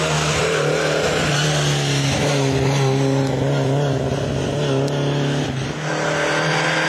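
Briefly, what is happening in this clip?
Rally car engines revving hard, the pitch climbing and dropping again and again with gear changes and lifts as a car approaches and slides past.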